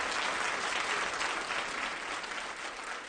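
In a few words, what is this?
audience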